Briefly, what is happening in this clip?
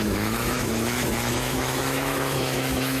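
Off-road 4x4's engine revved hard and held at high revs as it pushes through a muddy water pit.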